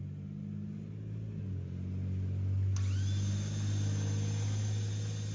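2016 Ford Edge's 2.0-litre four-cylinder engine running steadily, with a rising whine about halfway through.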